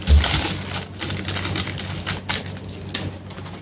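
Thin plastic packaging bags crinkling as they are handled, with a dull bump about a third of a second in and a few light clicks after.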